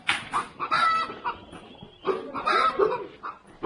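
Domestic chickens clucking, a run of short, separate calls.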